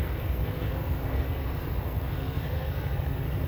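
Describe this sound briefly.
Freightliner Class 70 diesel locomotive passing under power at the head of a container train.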